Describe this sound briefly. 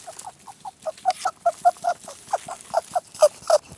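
Rabbit nibbling grass.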